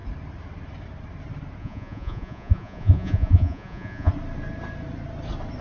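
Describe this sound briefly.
A 4x4's engine running at low speed, heard from inside the cab as it crawls over a rocky dirt trail, with light rattles throughout.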